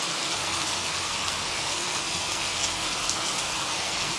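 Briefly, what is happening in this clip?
Steady rain: an even hiss with faint, scattered drop ticks.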